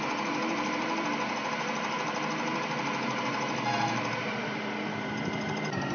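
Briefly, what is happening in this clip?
Metal lathe running with a steady machine hum, its chuck spinning a steel sleeve.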